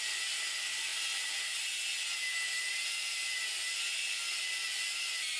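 Cordless Craftsman angle grinder with a cut-off wheel cutting through steel on the rear axle: a steady high whine over the hiss of the wheel biting the metal. It stops near the end.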